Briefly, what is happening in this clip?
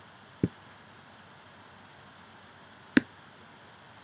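Computer mouse button clicks over quiet room tone: five short, isolated clicks.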